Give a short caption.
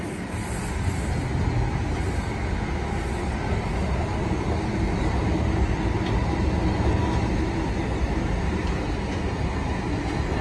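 Container flat wagons of a long intermodal freight train rolling past on the rails: a steady low rolling noise of steel wheels on track, with a few light clicks.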